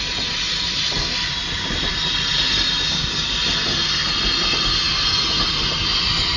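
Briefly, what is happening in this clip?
Steam-hauled passenger train passing.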